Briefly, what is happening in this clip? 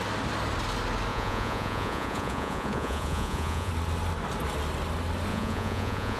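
Heavy diesel engines of a dump truck and a bulldozer running, the engine note rising and falling in pitch several times over a steady low drone.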